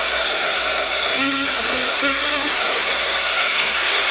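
Handheld craft heat gun blowing steadily, its fan and air rushing evenly while it dries freshly applied paint on the page.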